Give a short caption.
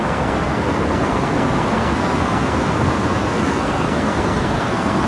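River water rushing over rocks in shallow rapids: a steady, even rush that begins abruptly and does not change.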